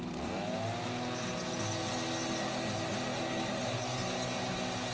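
A handheld blower spins up about half a second in, its whine rising and then holding steady, over the steady running of the crane's engine.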